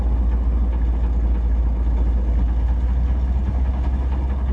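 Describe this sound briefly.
1968 Chevrolet C50 truck engine idling steadily with a deep, even rumble while the hydraulic hoist tips the grain box up and lets it back down.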